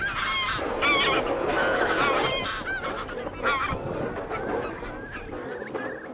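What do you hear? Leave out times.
A flock of geese honking.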